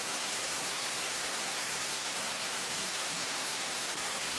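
Steady, even rushing hiss with no pitch or rhythm, and one faint tick about four seconds in.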